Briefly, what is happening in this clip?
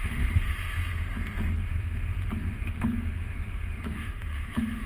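Airflow rushing over a microphone on a hang glider in flight: a steady wind rumble and hiss.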